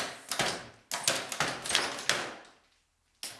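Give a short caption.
Pneumatic cylinders on a wooden ground-breaker prop firing over and over, making the arms jerk up and drop back. Each stroke is a sudden knock with a short rush of air. There are about two dozen at uneven intervals, some in quick pairs.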